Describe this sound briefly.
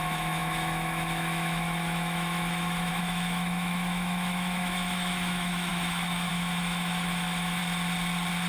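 Spec Racer Ford engine heard onboard, running flat out at a steady pitch with wind rush.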